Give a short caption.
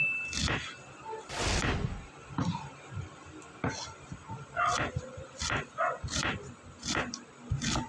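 Kitchen knife slicing a red onion on a wooden cutting board.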